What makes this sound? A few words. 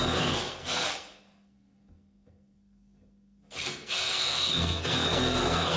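power drill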